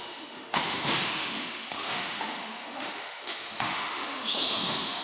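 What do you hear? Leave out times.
Badminton rackets striking a shuttlecock in a rally.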